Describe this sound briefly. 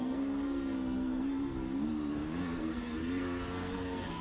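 Dirt bike engine running under throttle, its pitch rising and falling as the rider rolls on and off.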